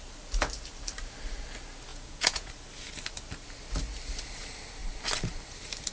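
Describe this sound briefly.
Trading cards handled and sorted by hand: irregular light clicks and taps at uneven intervals, with dull low bumps against the table.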